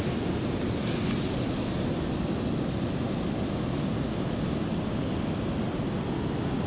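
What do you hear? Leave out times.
Steady rush of breaking surf with wind on the microphone.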